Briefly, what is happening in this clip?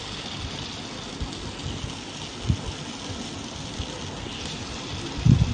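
Batter-coated sugiyan balls sizzling in ghee in a paniyaram pan: a steady frying hiss, with a few dull knocks from handling the pan and bowl.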